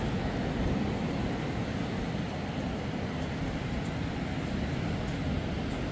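Steady low rush of ocean surf and wind.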